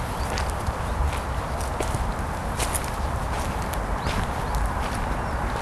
Campolide, Portugal - Passeio Sonoro: Calhau - Serafina
Passeio sonoro entre o Parque do Calhau e o Bairro da Serafina, em Lisboa.
5 November, ~15:00